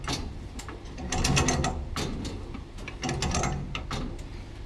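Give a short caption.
Heavy Ridgid steel pipe wrench turning a threaded steel sprinkler pipe fitting.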